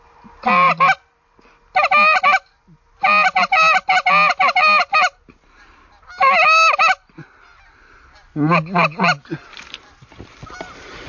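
Canada goose honks and clucks in five loud, close bursts, the longest a fast run of short clucks in the middle, fading to quiet about nine seconds in.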